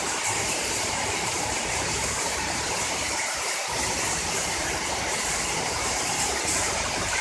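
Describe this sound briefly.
Heavy rain pouring onto wet paving, a steady even hiss of falling and splashing water.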